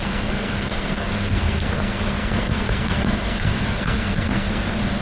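Computer keyboard keys being tapped as a command is typed: an irregular run of faint clicks over a steady low hum.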